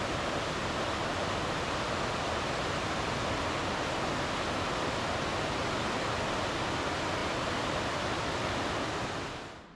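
The Tarn river rushing, a loud steady roar of flowing water. It drops away sharply about nine and a half seconds in, leaving a faint background with light ticks.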